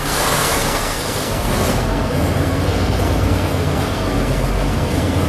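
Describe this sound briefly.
City bus heard from inside the cabin.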